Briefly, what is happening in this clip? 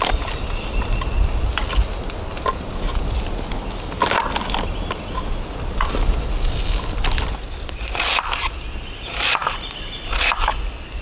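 Kitchen knife slicing cucumber and onion on a wooden cutting board: sharp knocks of the blade hitting the board in irregular runs.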